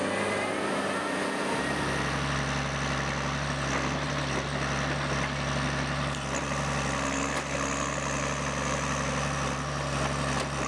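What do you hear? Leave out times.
John Deere 1110D forwarder's six-cylinder diesel engine running as the loaded machine drives and works its crane. The engine speed shifts up and down several times.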